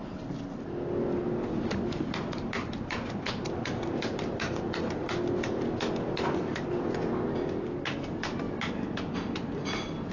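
Ground-meat hamburger patty being slapped back and forth between gloved palms to shape it and drive out air, with about three sharp slaps a second starting about one and a half seconds in.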